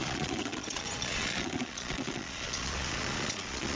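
Rattles and short knocks of a bicycle rolling over paving and tram rails, over a low, steady rumble of city traffic.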